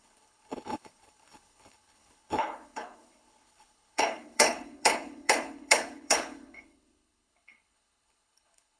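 Hammer knocks against a steel panel radiator, tapping it along its slotted wall brackets to adjust its position: two knocks, then six quicker ones a little under half a second apart, each ringing briefly.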